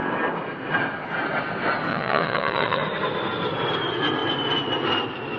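Twin electric ducted fans of a Dynam A-10 Warthog model running, a rushing sound with a thin whine that slowly falls in pitch from about one and a half seconds in.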